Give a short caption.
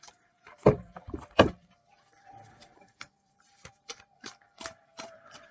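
Handling noise: scattered clicks and knocks.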